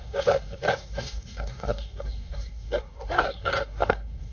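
Puppies and a dog eating from plastic bowls, making a quick, irregular run of chewing and smacking sounds.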